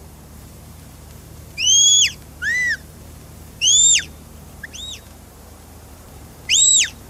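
Shepherd's whistle commands to a working border collie herding sheep: about five separate high whistle notes. Each swoops up, holds briefly and drops away; the first comes about one and a half seconds in, one a little later is lower and shorter, and the last is near the end.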